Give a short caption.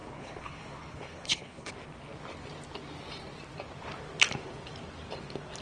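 A person chewing and biting mouthfuls of chicken-innard adobo (gizzards, livers and immature eggs) with rice: steady wet chewing broken by frequent sharp mouth clicks and smacks.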